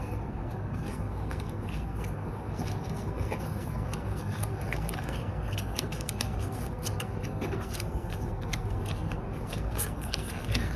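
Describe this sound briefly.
Photocards and the plastic sleeves of a photocard binder being handled: cards tapping and sliding while they are slotted into the pockets, the plastic pages crinkling.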